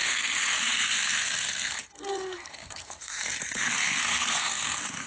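Water from a hose gushing into a rubber feed pan of grain, soaking horse feed, the stream splashing on the grain. The flow breaks off for a moment about two seconds in, then runs on.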